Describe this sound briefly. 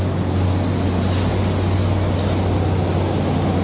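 Wirtgen W 150 CF cold milling machine working, its diesel engine's steady low drone under load mixed with the dense grinding of the cutting drum milling asphalt.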